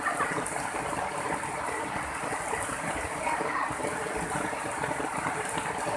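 Muddy floodwater rushing across flooded ground in a steady, even rush of water.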